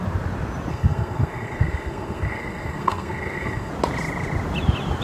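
Two sharp knocks about a second apart: tennis ball impacts on a hard court. They sound over an open-air hiss, and a faint buzzing call repeats four times.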